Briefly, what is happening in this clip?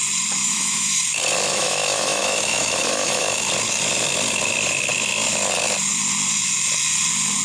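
A few scattered clicks and knocks.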